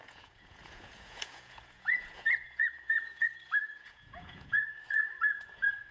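A German shorthaired pointer whining: a fast run of short, high whines, about three a second, starting about two seconds in.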